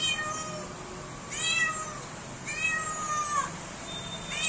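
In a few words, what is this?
cat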